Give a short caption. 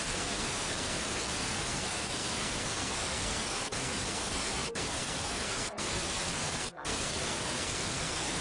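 Loud, steady static hiss with no signal on it, brightest in the treble, broken by about ten brief dropouts.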